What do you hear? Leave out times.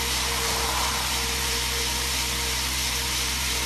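Diesel road-coring rig running with its hydraulic motor turning a 300 mm core barrel, cutting wet into the asphalt: a steady engine drone under a continuous grinding hiss.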